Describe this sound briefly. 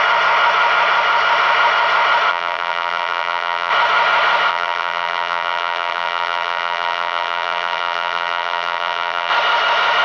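An HO-scale SD60M's Tsunami 2 sound decoder plays an EMD 16-710 diesel prime mover running steadily through the model's small onboard speaker as the locomotive rolls slowly along the track.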